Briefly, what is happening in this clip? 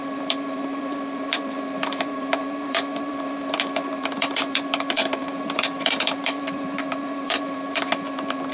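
Silicone spatula stirring flour and milk into a dough in a glass mixing bowl, with irregular clicks and taps against the glass.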